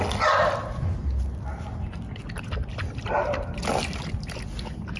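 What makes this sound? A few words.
dog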